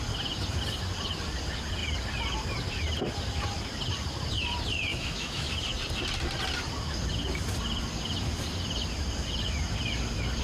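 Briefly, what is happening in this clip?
Outdoor countryside ambience: birds calling.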